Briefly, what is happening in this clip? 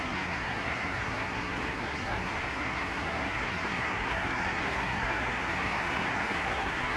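Steady rushing of a rocky mountain stream, white water tumbling over boulders and small cascades.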